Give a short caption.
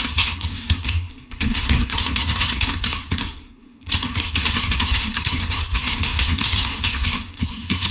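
Groma Kolibri portable manual typewriter being typed on at a fast, steady pace: a dense clatter of keystrokes broken by short pauses.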